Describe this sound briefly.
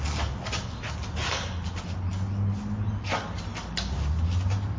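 Scattered short clacks and scuffs from two people sparring with blades, over a steady low rumble.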